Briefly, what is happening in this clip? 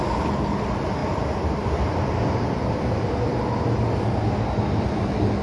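Inside an MTR M-Train electric multiple unit running through a tunnel and slowing into a station: steady wheel-on-rail rumble and motor hum.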